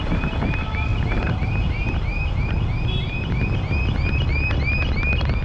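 Wind buffeting the microphone over a heavy, low road-traffic rumble, with a short high chirp repeating about three times a second throughout.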